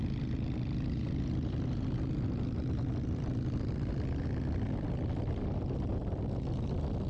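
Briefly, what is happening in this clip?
Cruiser motorcycle engine running steadily at road speed, heard from the rider's seat with wind rush over it.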